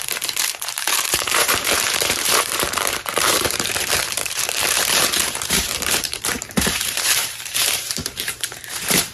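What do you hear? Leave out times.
Thin plastic bags holding diamond-painting drills crinkling and crackling as they are handled and pulled apart. The crackle is continuous.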